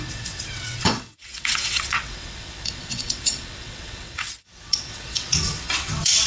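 Small metal clicks and knocks from handling the parts of a Klipsch K-55-M compression driver and a nut driver on a tabletop, with a sharp tap about half a second in and another, louder one near the end.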